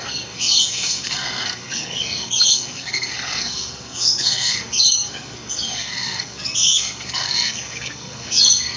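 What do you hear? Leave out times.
A flock of aviary birds chirping and squawking without pause: dense, high-pitched calls in quick overlapping clusters.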